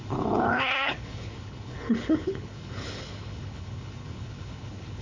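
Domestic cat giving one drawn-out meow of just under a second, wavering in pitch. About one and a half seconds in come a few short sharp clicks, the loudest of them the single loudest moment.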